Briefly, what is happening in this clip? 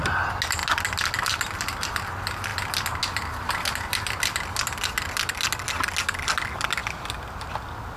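Aerosol spray paint can being shaken.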